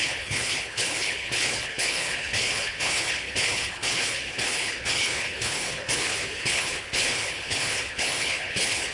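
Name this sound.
steam locomotive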